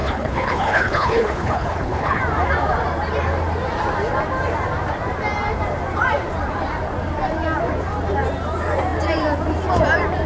Hand held Zoom H4n recorded in public car park with school party passing through.
Very minimal editing to remove a couple of clicks, normalised to -3Db.